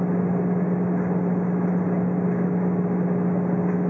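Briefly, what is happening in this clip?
Steady cabin noise of an Airbus A320 on its descent: engine hum over rushing airflow, heard from a window seat over the wing.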